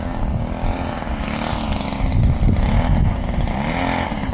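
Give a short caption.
Small engine and propeller of a radio-controlled aerobatic model airplane in flight.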